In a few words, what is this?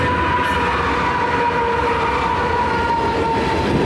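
freight train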